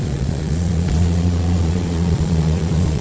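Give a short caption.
City transit bus on the move, heard from inside the cabin: a steady low drone of engine and road noise.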